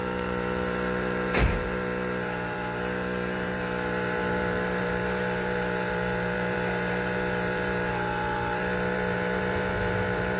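Xiaomi 70mai portable car air compressor running steadily with an even electric hum as it inflates a collapsible space-saver spare tyre, still below half a bar. A single knock about a second in.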